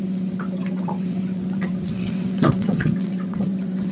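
Boat motor running steadily at trolling speed, a low even hum, with faint ticks and light water sounds. There is a brief bump about two and a half seconds in.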